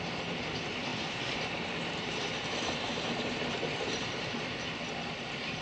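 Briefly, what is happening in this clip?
Freight train of container wagons rolling past at a distance.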